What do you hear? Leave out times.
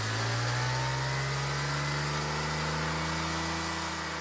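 Chinese 150cc motor scooter engine revved with the throttle for a brake test.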